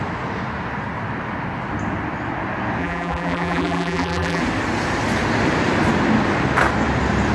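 Steady background noise of distant road traffic, growing a little louder in the second half, with a single light click about six and a half seconds in.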